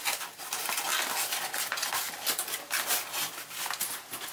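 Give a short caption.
Cardboard packaging being handled during unpacking.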